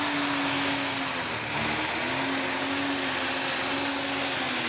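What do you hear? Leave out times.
John Deere pro stock pulling tractor's turbocharged diesel engine at full power under load.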